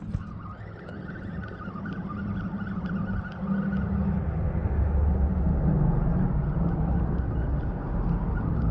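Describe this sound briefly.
Road traffic passing on a bridge.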